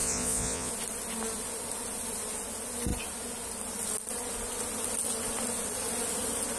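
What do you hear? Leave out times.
A large colony of honey bees buzzing steadily, a constant hum around the opened log hive as the colony is disturbed by the honey harvest. Scattered short clicks and knocks from handling the comb sound over it.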